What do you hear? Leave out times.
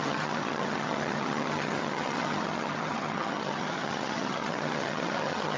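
Steady road traffic noise.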